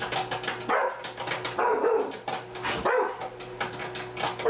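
A Rottweiler barks four times, about a second apart, at microwave popcorn popping, which it takes for a threat. Sharp pops of the popcorn crackle steadily underneath.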